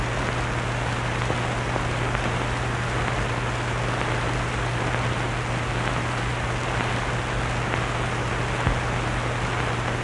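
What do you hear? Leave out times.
Wind tunnel fans running: a steady rush of air with a constant low hum.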